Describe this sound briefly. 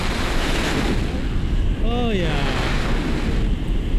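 Wind rushing over the camera microphone of a tandem paraglider in flight.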